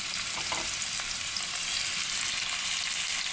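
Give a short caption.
Rolled, stuffed beef slices sizzling in hot oil in a casserole pot, laid seam side down to seal the seam. The frying grows louder as more rolls go into the pan.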